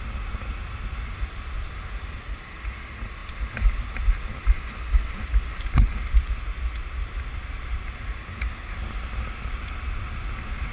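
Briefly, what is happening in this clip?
Wind rushing over a helmet-mounted camera's microphone as a paragliding wing is pulled up overhead.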